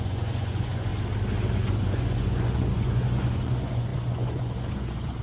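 Heavy off-road vehicle engines running steadily under load as the truck and logging machine work through deep mud, with wind noise on the microphone.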